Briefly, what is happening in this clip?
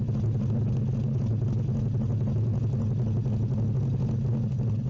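Modified Chevrolet Chevy engine idling through its exhaust, a steady low rumble.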